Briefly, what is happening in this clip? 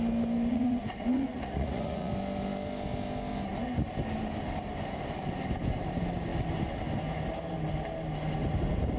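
Racing pickup truck's engine heard loud from inside the cab, working hard at racing speed. Its pitch climbs through the revs and drops suddenly at each gear change, over a steady rush of road and wind noise.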